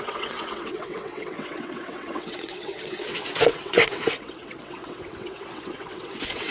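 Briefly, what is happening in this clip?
Trickling stream water under a run of food-preparation sounds.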